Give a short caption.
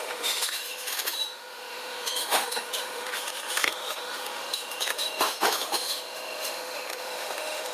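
Irregular clinks and knocks of hand tools and loose metal parts as the interior of a Tesla Model 3 is taken apart down to the floor, over a steady background hum.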